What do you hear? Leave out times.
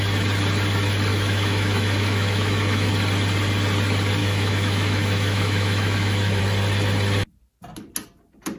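Metal lathe running at a steady speed with its chuck spinning.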